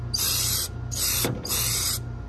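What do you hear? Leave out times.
Aerosol spray-paint can spraying copper-orange paint into a clear plastic RC truck body.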